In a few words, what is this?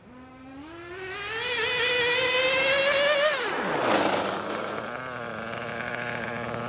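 nitro RC car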